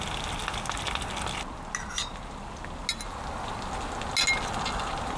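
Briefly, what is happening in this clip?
Food sizzling in a pan, with a metal utensil clinking against it now and then, in scattered bursts.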